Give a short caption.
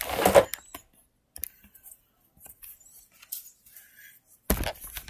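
Handling noise close to the microphone: scattered clicks, knocks and rustles as things are moved about and the camera is bumped.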